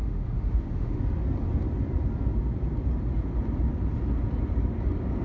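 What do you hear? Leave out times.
Cabin noise of an Airbus A320 on its landing run, heard inside the cabin over the wing: a steady low rumble of the jet engines and the wheels on the runway.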